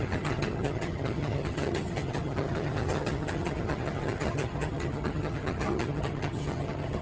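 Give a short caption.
New York City subway train running close alongside on an elevated track, with a steady, loud rumble of wheels on rail.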